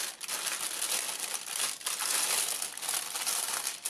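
Tissue paper crinkling and rustling as it is unfolded and pulled open by hand, a continuous run of rustles with a short lull about a third of a second in.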